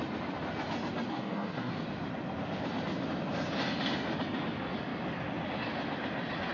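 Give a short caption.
Tank cars and covered hopper cars of a long freight train rolling past on steel rails.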